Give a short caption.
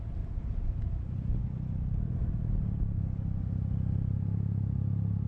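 Performance car engines and exhausts as cars drive past one after another.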